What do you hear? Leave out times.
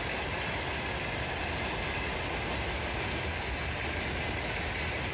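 Long freight train of tank cars and open wagons rolling past, its wheels on the rails making a steady, unbroken rumble.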